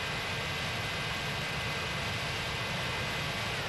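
Brushless electric motor and propeller of a small fixed-wing FPV plane heard from its onboard camera, a steady whine over wind rush while it climbs out on launch throttle. Near the end one tone of the whine falls slightly in pitch.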